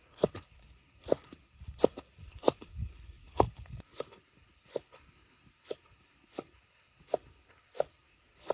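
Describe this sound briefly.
Large knife chopping through young bamboo shoot onto a wooden chopping board.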